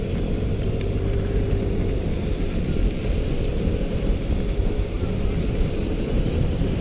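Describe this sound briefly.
Wind and road noise rushing over a helmet-mounted camera microphone while riding a Yamaha Aerox 155 scooter through rain, its engine running faintly underneath.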